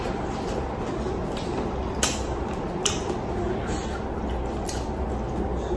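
A person eating chicken and rice by hand: chewing, with a few sharp clicks, the two loudest a little under a second apart near the middle, over a steady low hum.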